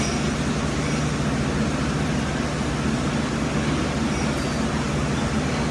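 Steady machine hum with a constant low drone, unchanged throughout.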